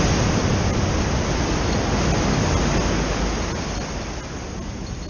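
Ocean waves breaking and washing up the shore, a steady rush that eases off about three and a half seconds in.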